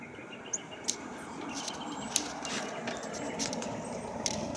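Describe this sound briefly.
Sharp, short bird chip notes scattered throughout, typical of northern cardinals calling around a fledgling.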